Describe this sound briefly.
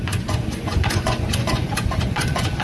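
Engine-crane lifting chain clinking and rattling against a transmission case as it is hooked up for lifting: a run of quick, irregular metallic clicks that grows busier, over a low steady hum.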